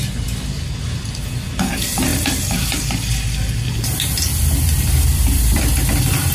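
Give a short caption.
Minced garlic sizzling in hot oil in a wok, stirred with wooden chopsticks.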